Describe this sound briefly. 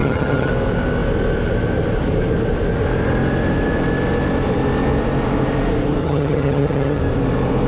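CF Moto 850XC ATV's V-twin engine running under way, its pitch rising and falling as the throttle and speed change.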